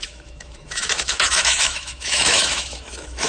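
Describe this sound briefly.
Close-up crunching and scraping of a frosty block of pink-coloured freezer ice as it is bitten, chewed and scraped with the tongue: a run of small crackles.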